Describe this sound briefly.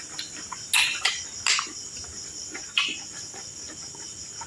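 Close-miked eating sounds from a man eating rice and meat curry by hand.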